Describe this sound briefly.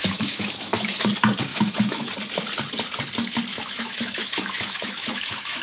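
Paraffin pouring from a plastic jerrycan into a flexible plastic tub of greasy drill-press parts.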